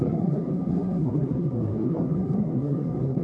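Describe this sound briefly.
Airbus A320 cabin noise during the takeoff roll: a steady, loud rushing rumble from the engines at takeoff power and the airliner speeding down the runway.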